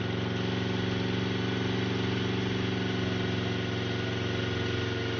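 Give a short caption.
W.W. "Cockeyed" Brown's supercharged 160-cubic-inch straight-eight racing engine idling steadily through a short open exhaust pipe, freshly restored and on its first run in decades.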